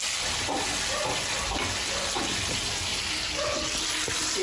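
Marinated chicken pieces sizzling in oil in a pan over a low flame, with a spatula stirring them; an even, steady hiss.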